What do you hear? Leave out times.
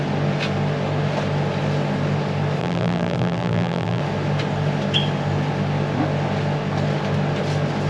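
Steady low mechanical hum, like a motor running, with a few light knocks and rustles from plants and soil being handled in a pot.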